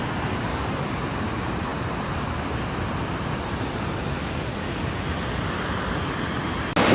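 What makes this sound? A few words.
water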